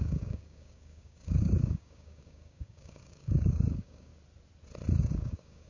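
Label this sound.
cat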